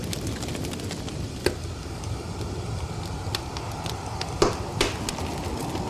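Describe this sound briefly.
Wood fire crackling: a steady soft hiss with irregular sharp pops and snaps, a few of them standing out well above the rest.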